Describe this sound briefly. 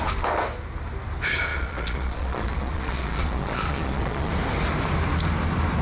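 Steady low drone of an idling diesel truck engine.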